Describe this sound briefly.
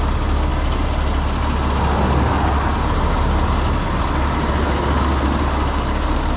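Heavy truck's diesel engine running steadily.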